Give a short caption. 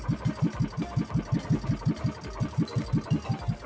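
Outrigger boat (bangka) engine running at a steady cruising speed, with a loud, even train of rapid exhaust beats.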